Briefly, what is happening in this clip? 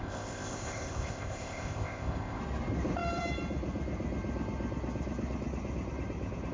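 KTMB Class 26 diesel-electric locomotive engine running with a steady drone and a steady whine.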